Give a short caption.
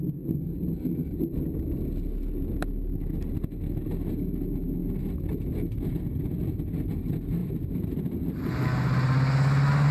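Low rumble inside a glider's cockpit as it rolls on the runway, with a couple of clicks.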